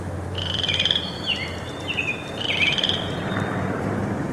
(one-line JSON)
{"title": "Coralville, IA, USA - Bullfrogs along Clear Creek", "date": "2021-04-17 10:04:00", "description": "Bullfrogs along the Clear Creek Trail in Coralville, Iowa recorded with Rode NT5 microphones in an A-B configuration into a Sound Devices Mixpre-6.", "latitude": "41.68", "longitude": "-91.59", "altitude": "205", "timezone": "America/Chicago"}